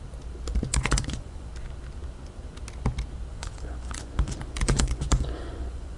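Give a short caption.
Typing on a computer keyboard.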